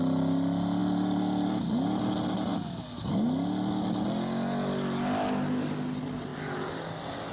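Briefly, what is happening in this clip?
Drag cars launching off the line and accelerating hard down the strip.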